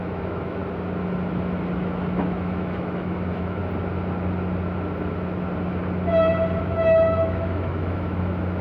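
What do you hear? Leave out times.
Philippine National Railways commuter train running, heard from inside a carriage.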